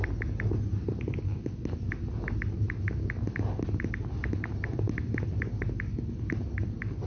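Typing on a smartphone's touchscreen keyboard: a quick, uneven run of short, light key clicks, about three or four a second, with a few sharper taps, over a low steady hum.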